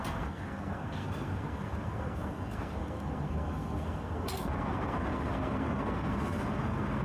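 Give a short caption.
Steady background noise of a busy outdoor food stall, with a few sharp metallic clinks.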